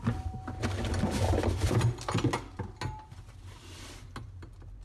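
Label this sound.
electric drill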